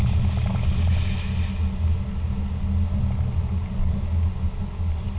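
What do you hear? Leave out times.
Low, steady rumble of a car on the move, picked up by a camera mounted on its hood.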